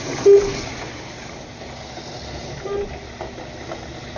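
Stock T-Jet HO slot cars running laps on a plastic track, a steady rattling hiss. A short beep sounds about half a second in and a fainter one near three seconds.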